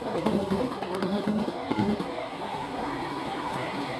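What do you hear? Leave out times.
Passenger trains running through on the rails, with the rumble of wheels and engines and several blasts of the train horn.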